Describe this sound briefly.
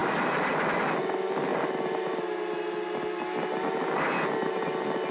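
Mini FPV racing quadcopter's four Emax RS2205 brushless motors and propellers whining steadily at a hover-like throttle, the pitch wavering slightly, with a few brief louder rushes as the throttle is punched.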